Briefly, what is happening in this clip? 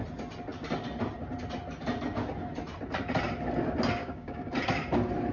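Factory machinery running, with irregular clicks and knocks over a steady whine.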